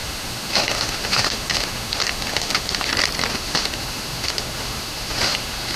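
Crinkly plastic snack-chip bag of Popchips Ridges being handled and torn open: a run of irregular sharp crackles and crinkles, thickest in the middle.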